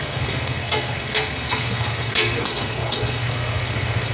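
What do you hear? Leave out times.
Metal spatula scraping and clacking on a flat steel griddle as egg-coated shami kebab patties are lifted and turned, over a steady frying sizzle. The clacks come irregularly.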